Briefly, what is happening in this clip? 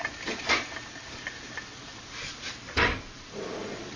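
Plastic hamster ball with a dwarf hamster inside, knocking and rattling as it rolls.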